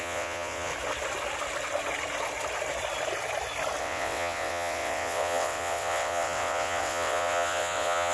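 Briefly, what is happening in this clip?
Rock waterfall pouring recirculated pool water off stacked lime rock boulders and splashing into the pool surface: a steady rush of falling and splashing water that slowly grows louder.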